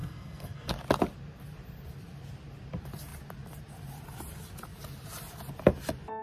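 A tablet in a folding cover being handled on a tabletop: the case knocks sharply against the table twice about a second in and once more near the end, with small taps and rustles between, over a steady low background rumble.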